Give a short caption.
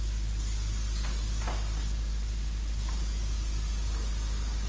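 Engine-driven compressor of a sandblasting rig running steadily with a low hum.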